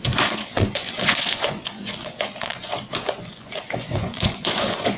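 Glossy, stretchy slime being pulled off a table and squished in the hands, giving a dense run of irregular crackling clicks and pops.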